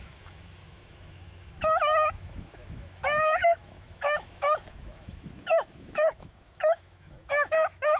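Beagle hounds baying as they run a rabbit's track: two longer drawn-out bays about one and a half seconds in, then shorter barks that come faster, about three a second near the end.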